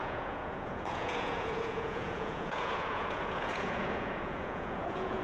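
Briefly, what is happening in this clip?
Ice hockey play in a rink: sharp knocks of puck and sticks over a steady arena background.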